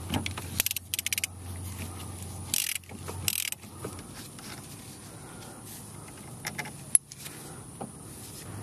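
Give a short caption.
Metal clinking and rattling of a socket wrench and steel suspension hardware being worked by hand.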